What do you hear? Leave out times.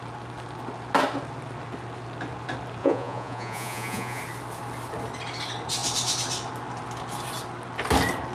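Kitchen handling noises over a steady low hum.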